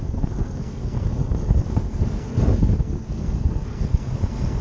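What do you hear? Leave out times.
Wind buffeting the microphone of a RIB at speed, over the steady drone of its engine and the rush and slap of water and spray against the hull.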